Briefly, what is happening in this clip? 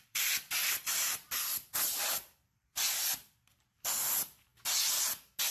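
Compressed-air blow gun on an air compressor hose, hissing in a run of short blasts as it blows dust out of graphics cards.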